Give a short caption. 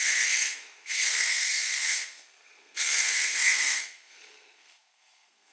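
Small aerosol can of L'Oréal Elnett hairspray spraying onto hair in short hissing bursts.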